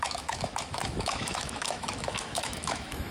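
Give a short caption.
Hooves of several ridden horses walking on a tarmac road.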